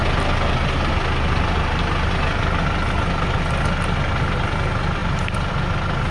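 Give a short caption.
A loaded log truck's engine idling steadily.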